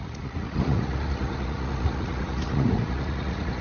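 Engine of a boatyard lifting hoist running steadily with a low hum while it holds a boat in its slings.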